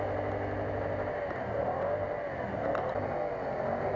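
Toyota Tundra pickup's engine revving under load as the truck churns through deep mud, its tyres spinning and throwing mud. The engine holds a steady pitch for about two seconds, then its revs rise and fall.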